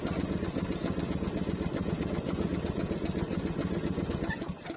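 A small boat's engine running steadily with a fast, even beat, cutting off suddenly near the end.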